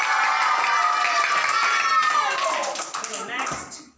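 A group of children shouting together in one long, held cry, with hand claps through it; the cry falls away shortly before the end.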